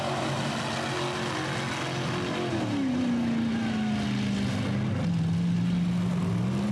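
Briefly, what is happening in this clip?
Lifted mud truck's engine running hard as the truck churns through deep mud with its tyres spinning.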